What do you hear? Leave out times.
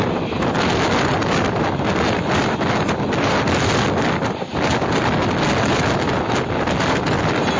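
Strong wind buffeting the microphone at the open door of a passenger coach running at speed. The coach's rolling noise on the rails sits underneath as a steady rush.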